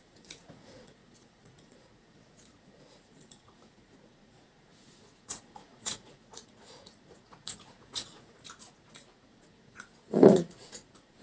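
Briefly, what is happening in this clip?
Close-up eating sounds as rice and brinjal curry are eaten by hand: scattered wet mouth clicks and chewing.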